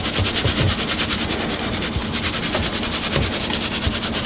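Dry barbecue rub shaken from a plastic shaker onto a pork butt in a foil pan, the granules pattering faintly in a rapid, even rhythm.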